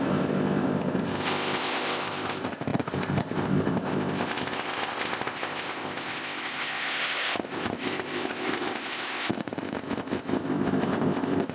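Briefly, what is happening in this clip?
Fireworks display: a dense, unbroken barrage of shell bursts and bangs, loud throughout.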